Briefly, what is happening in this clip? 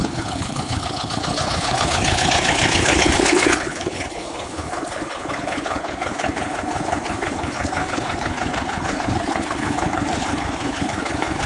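Ursus C-330 tractor's two-cylinder air-cooled diesel running as the tractor pulls up.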